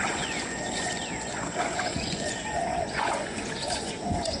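Gentle river water sloshing and dripping as a man wades and hauls a wet gill net out of the water, with a few soft clicks.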